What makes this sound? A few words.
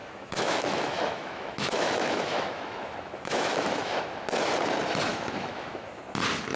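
firework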